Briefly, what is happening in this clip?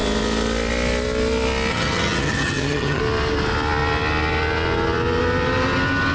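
2020 Kawasaki Ninja 400's parallel-twin engine from the rider's seat.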